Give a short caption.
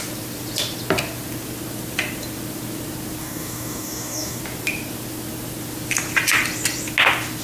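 Scattered clicks and taps of kitchen utensils and bowls being handled, a few ringing briefly, over a faint steady hum.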